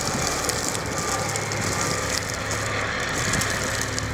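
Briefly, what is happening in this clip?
Mechanical outdoor warning siren holding a steady wail.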